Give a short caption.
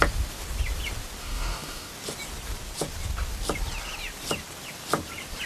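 Hands swishing and lifting a bunch of leafy greens in a stainless steel basin of water.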